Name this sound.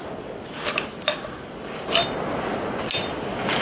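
band saw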